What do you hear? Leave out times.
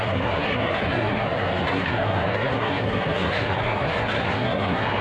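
A train running across a steel truss bridge, heard from an open coach doorway: a steady loud rumble and rattle of the wheels on the rails.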